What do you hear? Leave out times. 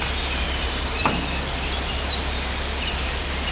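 Woodland ambience.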